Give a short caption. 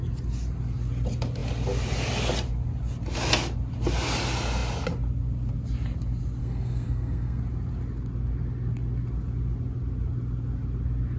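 Steady low hum.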